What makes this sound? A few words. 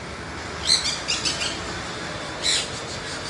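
parrot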